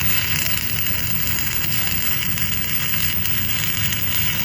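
Stick-welding arc on a 7018 electrode crackling steadily, over a low hum.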